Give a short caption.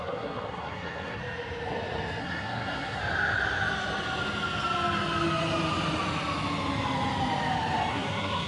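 Warsaw metro train pulling into the station and braking to a stop.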